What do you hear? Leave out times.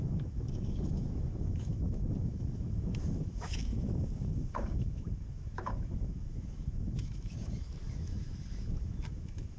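Wind buffeting the microphone and waves lapping against a canoe's hull, a steady low rumble with a few scattered small knocks and clicks.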